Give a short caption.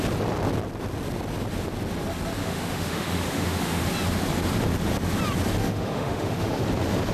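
Boat engine droning steadily under the rush of water along the hull, with wind buffeting the microphone.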